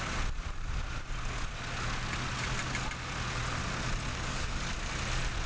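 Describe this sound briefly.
Tractor diesel engine idling steadily while the tractor stands still with its plough.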